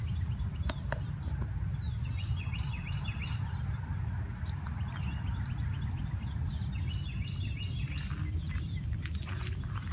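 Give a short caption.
Small birds chirping, in clusters of short repeated calls, over a steady low rumble.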